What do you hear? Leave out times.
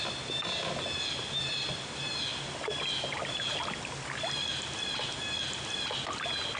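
Canoe paddling on calm water: paddle strokes swishing and dripping, with sharp knocks of the paddle.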